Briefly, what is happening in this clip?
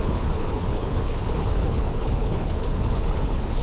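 Wind buffeting the microphone while riding an e-bike fitted with a Bafang BBS02 mid-drive motor, with the motor's faint hum rising and falling in pitch underneath.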